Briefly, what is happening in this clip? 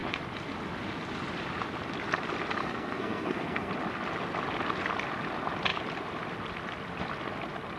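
Molten copper slag pouring from a tipped slag pot and running down the slag heap: a steady rushing noise with scattered sharp cracks, starting as the pour begins.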